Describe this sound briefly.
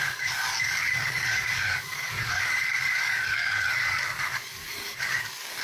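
Dremel rotary tool running at high speed with a steady whine, its bit grinding and chattering against walnut wood as the figure is carved.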